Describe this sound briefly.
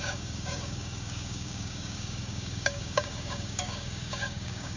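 Ground breakfast sausage sizzling in a cast-iron skillet over a campfire, stirred with a metal spatula that scrapes and clicks against the pan every so often.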